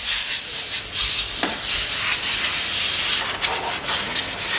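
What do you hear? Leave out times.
Car-repair workshop noise.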